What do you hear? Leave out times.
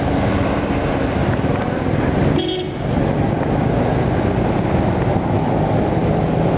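Steady, loud street traffic: vehicle engines running and passing, with a horn tooting.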